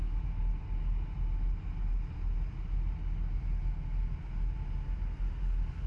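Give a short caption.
Steady heavy low rumble as a large container ship passes at close range, mixed with wind buffeting the microphone.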